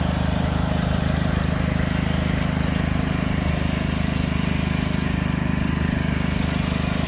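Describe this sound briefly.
Riding lawn mower engine running steadily under load as the mower tows a large boat on its trailer.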